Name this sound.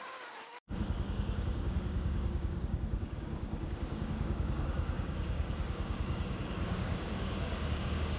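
vehicle engine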